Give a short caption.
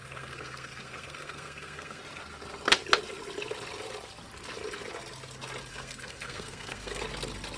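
Water running and dribbling from a hanging plastic bottle onto wet wooden planks as live daphnia are rinsed clean before feeding.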